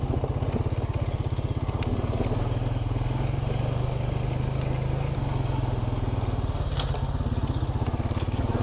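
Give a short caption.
A vehicle's engine running at low speed with a steady low drone, while the tyres crunch and knock over loose rock.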